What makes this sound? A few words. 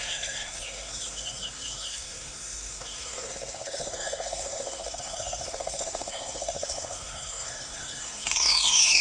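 insects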